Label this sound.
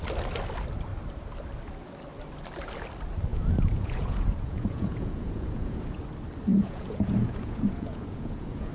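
lapping water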